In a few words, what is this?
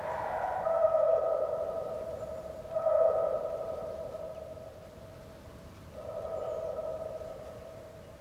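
human voice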